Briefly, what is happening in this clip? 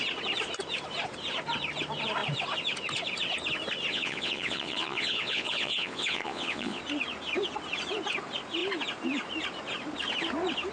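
Chickens feeding from baskets of rice.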